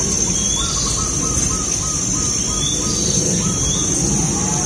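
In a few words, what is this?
rooster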